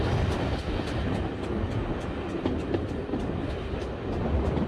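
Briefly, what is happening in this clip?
Steam-hauled heritage passenger train running along the line: a steady rumble with wheels clicking over the rail joints.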